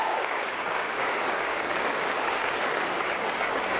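Sustained applause: a crowd of people clapping steadily.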